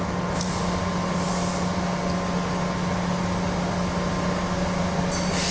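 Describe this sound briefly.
Steady mechanical hum of a cylindrical (OD) grinder.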